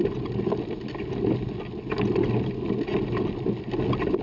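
Wheelchair wheels rolling over a dirt and gravel trail: a steady rumble with many small clicks and rattles.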